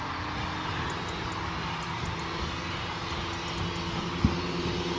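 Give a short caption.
BR Standard Class 4 tank steam locomotive working under steam as it approaches.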